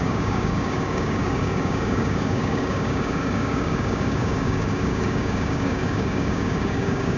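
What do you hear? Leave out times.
Old combine harvester running steadily, its engine and threshing machinery working while it harvests wheat.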